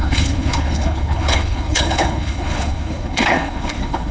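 Hand tools clinking and tapping on a Royal Enfield Bullet motorcycle as a mechanic works on it for a puncture repair: irregular small metallic clicks and knocks over a low steady rumble.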